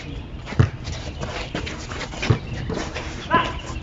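Basketball bouncing on an outdoor concrete court: a few separate dull thuds about a second apart, with a short high squeak about three and a half seconds in.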